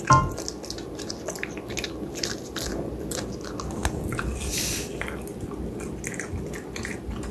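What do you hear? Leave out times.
Silver poodle chewing a treat: faint, irregular crunching and clicking of teeth as it gnaws.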